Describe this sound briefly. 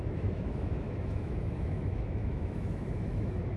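Steady low rumble with a rushing noise over it, heard from inside a gondola cable car cabin as it travels along the cable.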